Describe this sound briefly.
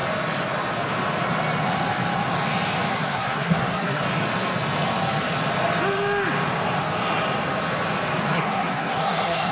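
Stadium crowd noise during play: a steady din of many voices from the stands.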